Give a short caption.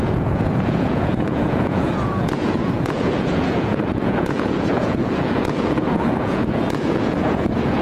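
Aerial fireworks display: shells bursting in rapid, irregular succession, many sharp bangs and crackles over a continuous low rumble.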